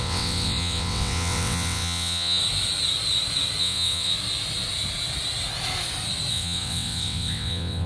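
Angle grinder with an abrasive buffing disc running against the rubber of a giant mining-truck tyre, a steady high whine over a grinding hiss, buffing the damaged area for repair. The whine cuts off near the end.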